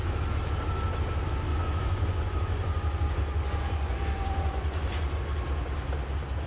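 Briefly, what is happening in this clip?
Norfolk Southern diesel-electric freight locomotive running with a loud, steady low throb.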